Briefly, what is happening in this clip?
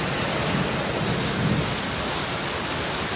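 Steady rain falling on concrete pavement, a continuous hiss of drops hitting the wet surface.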